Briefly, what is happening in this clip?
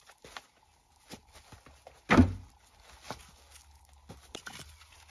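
Split firewood being handled: scattered wooden knocks and clatter as logs are pulled from the stack and gathered.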